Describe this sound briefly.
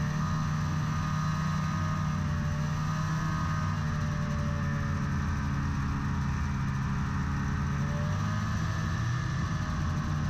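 Snowmobile engine running continuously while riding along a trail.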